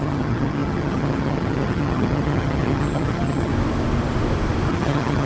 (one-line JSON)
{"title": "Frederiksplein 26, Amsterdam, The Netherlands", "date": "2010-07-20 13:18:00", "description": "world listening day, WLD, sorry this is late, tram, track repair, Weteringschans, Stadhouderskade, big hum", "latitude": "52.36", "longitude": "4.90", "altitude": "-1", "timezone": "Europe/Amsterdam"}